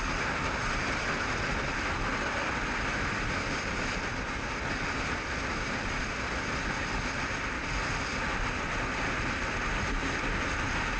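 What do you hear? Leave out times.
Motorcycle cruising at steady dual-carriageway speed: a constant rush of wind over the microphone mixed with road and engine noise, with no change in pace.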